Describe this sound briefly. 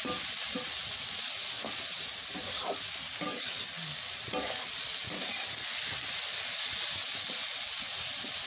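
Sliced bitter gourd, onion and green chillies frying in oil in a wok, sizzling steadily, while a spatula stirs and scrapes through them in irregular strokes.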